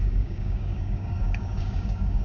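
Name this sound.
freight train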